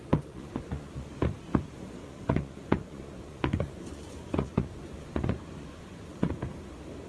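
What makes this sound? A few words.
fireworks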